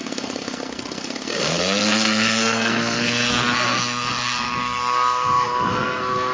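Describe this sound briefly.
RC aerobatic model airplane's engine and propeller running low.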